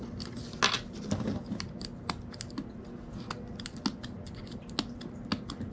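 Light clicks and taps of a small screwdriver and metal parts as wheel bearings are pushed out of an R/C buggy's aluminium rear hub carrier, with a sharper click about a second in.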